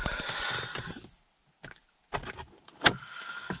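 Rustling handling noise, then a few separate sharp plastic clicks and knocks from about two seconds in: the sun visor and its vanity-mirror flap being moved and clicked against their fittings in the car cabin.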